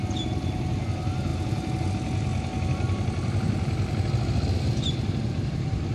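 Several motorcycle engines running at low speed, a steady low rumble, with two short high chirps, one about half a second in and one later on.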